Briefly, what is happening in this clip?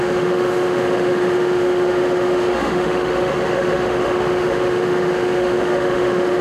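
A machine engine running steadily at a constant speed, with an unchanging whine.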